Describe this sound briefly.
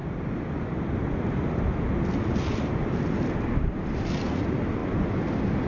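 Wind buffeting the microphone: a loud, continuous low rumble.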